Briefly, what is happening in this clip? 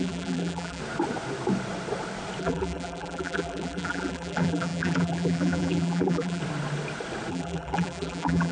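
Underwater water noise inside a rotary screw trap's livebox: a steady churning hiss with a low rumble that swells and fades unevenly, broken by scattered knocks and clicks.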